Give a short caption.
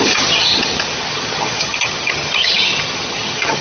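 Scattered small clicks and taps of pliers and metal parts as a pin is worked out of the throttle linkage at an International 240 tractor's carburetor.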